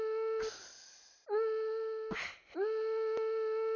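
A voice humming one steady note three times. Each note scoops up into pitch, is held for about a second and is broken off by a short breathy hiss.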